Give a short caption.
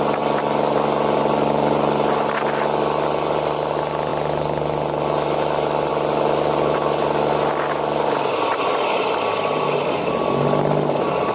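Straight-piped Cummins diesel of a Kenworth C500 winch tractor running steadily as the truck drives.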